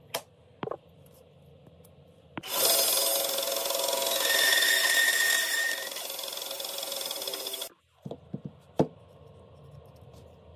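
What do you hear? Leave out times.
Small hinged wooden boxes cut from log slices being handled: the wooden lids click and knock shut, with scattered sharp taps of wood on wood.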